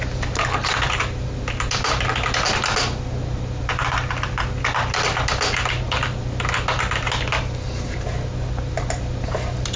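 Typing on a computer keyboard: several quick runs of key clicks with short pauses between them, over a steady low hum.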